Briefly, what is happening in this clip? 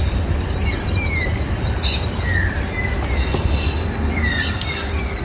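Wild birds calling.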